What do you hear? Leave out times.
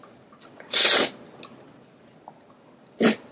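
Close-up eating sounds: a spoonful of oatmeal potato soup sipped and chewed.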